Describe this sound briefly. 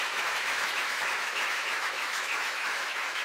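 Audience applauding: many hands clapping at once, steady and unbroken throughout.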